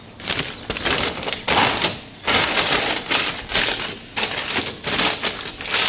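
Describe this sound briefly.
Baking paper crinkling and rustling as it is pressed and folded into a rectangular metal cake pan.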